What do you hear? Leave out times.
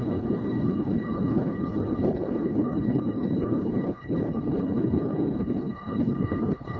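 Dutch level-crossing warning bells ringing steadily as the barrier arms lower, over a loud, steady rumbling noise.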